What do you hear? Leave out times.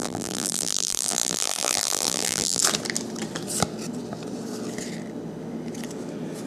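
Foil trading-card pack torn open.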